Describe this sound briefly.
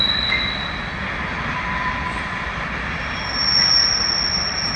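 Wheels of empty car-transporter freight wagons squealing against the rail on a tight curve over a low rumble of the rolling train.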